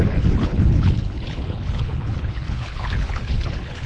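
Wind buffeting the microphone over water rushing and splashing along an outrigger canoe's hull as it is paddled across small ocean swells.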